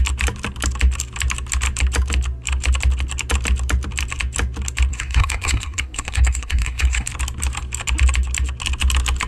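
Fast typing on a computer keyboard: a quick, uneven run of key clicks with a couple of short pauses.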